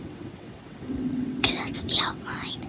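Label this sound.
whisper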